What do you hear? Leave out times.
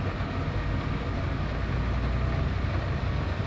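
Nichijo HTR202 rotary snowplow at work, its engine and rotary blower running steadily as it throws snow into a dump truck, with the truck's engine running alongside.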